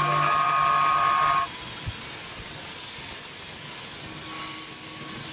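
A Tormach PCNC 1100 CNC mill side-milling an aluminium plate with a half-inch three-flute carbide rougher at 2800 RPM: a steady cutting whine with a low hum under it. About one and a half seconds in, the end mill clears the edge of the plate and the cutting tone stops, leaving the spindle running and a steady hiss from the coolant mist.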